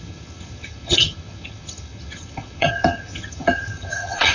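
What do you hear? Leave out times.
A wooden spoon knocking lightly against a ceramic bowl several times while stirring salted red-bean water, each knock leaving a short ring from the bowl.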